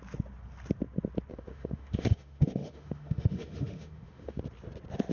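Footsteps and hand-held phone handling noise as someone walks around a car filming it: a string of irregular short knocks and scuffs, the loudest a little under halfway through.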